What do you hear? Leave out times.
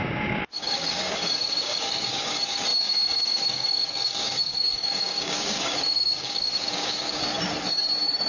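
Metal lathe running and turning a motor pulley, a steady mechanical whine with a few held high tones from the spindle, gears and cutting tool.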